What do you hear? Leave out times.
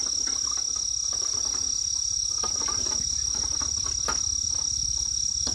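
Steady high-pitched chorus of insects such as crickets, running throughout.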